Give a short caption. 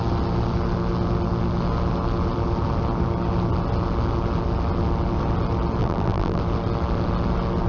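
Gyrocopter engine and propeller during the takeoff roll.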